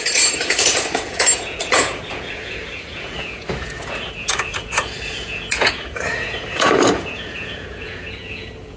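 Light clicking and handling of a hand wire cutter/stripper on a thin wire, with a burst of two or three sharp snaps about six and a half seconds in as the tool cuts or strips the wire.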